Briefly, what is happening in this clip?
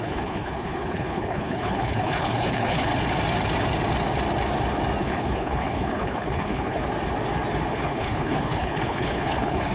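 Alco-engined 44 class diesel-electric locomotive 4490 running under power as it slowly hauls a heritage passenger train past. The engine note swells several times as the train gets moving, and the passing carriages rumble along with it.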